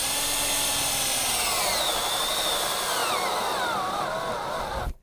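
Cordless drill boring a 35 mm hole through a wooden board. The motor runs steadily, then sinks in pitch from about two seconds in and stops near the end: its battery is going dead.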